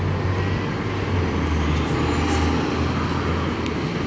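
Transit bus engine running with a steady low drone as the bus pulls out and drives across the lot, with a faint whine rising in pitch over the first few seconds.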